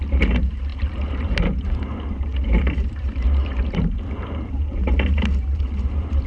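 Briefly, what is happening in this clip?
Quad scull being rowed, heard from a camera in the boat.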